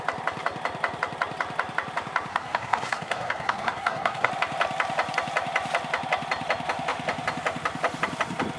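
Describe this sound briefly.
Small engine idling, running with a steady, rapid knocking beat that keeps an even pace throughout.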